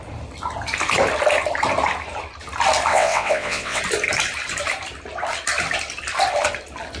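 Bath water splashing and sloshing in irregular bouts as a person washes in a bathtub.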